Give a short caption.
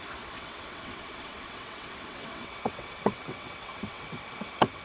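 Steady background hiss with faint, even high tones.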